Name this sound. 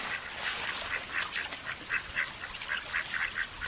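duck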